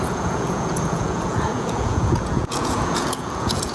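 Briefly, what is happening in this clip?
Steady low background rumble, with scattered light clinks of a metal spoon and fork against each other and the plate.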